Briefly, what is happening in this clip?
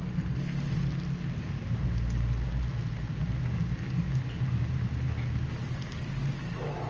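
Breaded bread rolls with tikoy and cheese deep-frying in a pot of hot oil, sizzling steadily, over a low steady hum.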